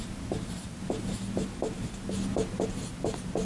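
Dry-erase marker writing letters on a whiteboard: a string of short, irregular taps and squeaks, about two or three a second, over a faint steady low hum.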